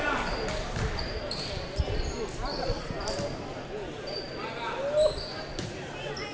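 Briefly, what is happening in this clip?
Gymnasium crowd and bench chatter with sneakers squeaking on the hardwood court and a few basketball bounces.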